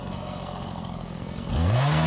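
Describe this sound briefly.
Small Stihl two-stroke chainsaw idling between four bursts of throttle: two short revs.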